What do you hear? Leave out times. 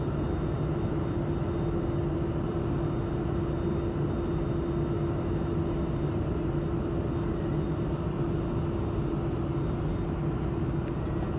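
Cabin noise of an Airbus A320-214 descending.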